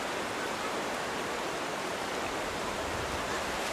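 River water rushing steadily over rocks and rapids, a constant even hiss.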